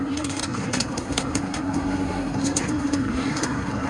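Boat's outboard motor running steadily at low trolling speed: an even drone with a steady hum. Faint scattered clicks sound over it.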